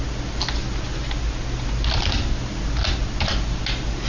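Computer keyboard being typed on: a short word typed as a series of light, irregularly spaced key clicks, some coming in quick clusters.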